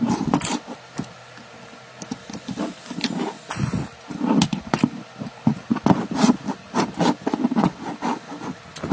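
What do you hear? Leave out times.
Irregular knocks, taps and clicks of hands handling a small wooden board fitted with wires, a coil and components, as it is picked up, turned over and set down.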